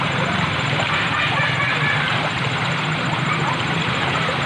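Swift, muddy river water rushing past the bank, a steady, even noise.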